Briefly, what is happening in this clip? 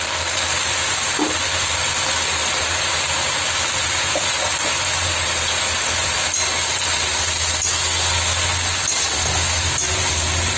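Freshly washed mustard greens sizzling steadily in hot oil in a kadai.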